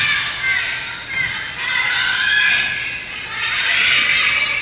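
Players and spectators shouting and calling over one another in a gym during a volleyball rally, with a sharp smack of the ball just after the start and another about one and a half seconds in.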